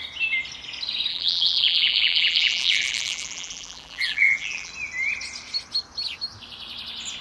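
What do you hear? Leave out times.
Several songbirds singing and calling at once.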